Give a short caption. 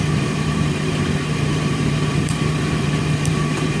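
Steel dental hand instrument tapping and scraping on plastic typodont teeth: a few light, sharp clicks.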